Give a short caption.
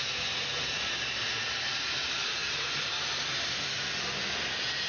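Steady background noise: an even hiss with a low, constant machinery hum underneath.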